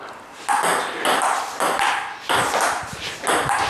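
Table tennis ball clicking back and forth in a rally, paddle and table hits about every half second, starting under a second in.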